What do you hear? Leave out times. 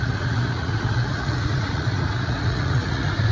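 Small 12 V electric motor driving a homemade magnet-coupled flywheel rig, running steadily with a low hum and a few faint ticks.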